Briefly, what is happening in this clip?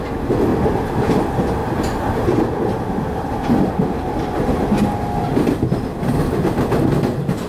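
A JR 209 series electric commuter train running, heard from inside a motor car: a steady rumble with wheels clicking over rail joints and a faint steady whine from the traction motors.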